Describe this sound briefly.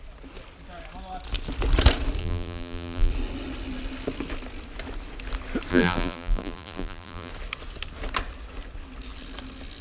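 Full-suspension mountain bike rolling over dirt singletrack: a steady rumble of tyre and trail noise with rattle from the bike and wind on the mic, broken by a few sharp knocks over bumps.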